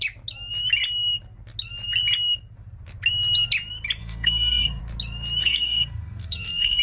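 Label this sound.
songbird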